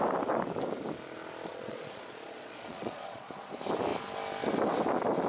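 Cars and motorbikes passing close by on a road. Their engine and tyre noise is loud at first, dies down to a steady engine hum for a couple of seconds, then swells again about three and a half seconds in as more vehicles pass.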